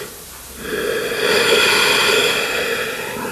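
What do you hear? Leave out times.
A woman breathing slowly and audibly in a standing forward fold.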